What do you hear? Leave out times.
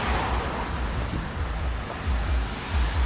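Street traffic: vehicle engines running and passing in a steady low rumble.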